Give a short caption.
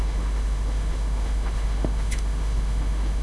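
Close-miked eating of spicy braised sea snails: scattered sharp clicks and smacks of chewing and of the shells and meat being picked apart by hand. A steady low hum runs underneath.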